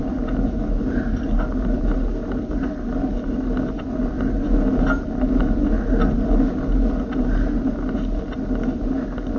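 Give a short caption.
Steady rumble of a bicycle climbing slowly up a steep, rough tarmac lane: tyre and frame noise with small clicks and knocks scattered through it.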